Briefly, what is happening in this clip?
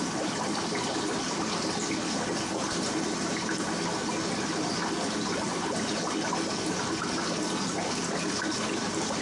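Steady trickling and bubbling of aquarium water from the tank's filtration or aeration, with small crackles of bursting bubbles running through it.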